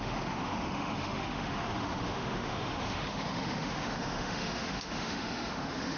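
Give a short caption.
Steady street traffic noise, a continuous rumble and hiss.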